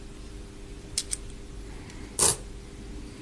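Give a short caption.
Aluminium-bronze Australian one-dollar coins clicking against each other in small quick runs as they are fanned through in the fingers.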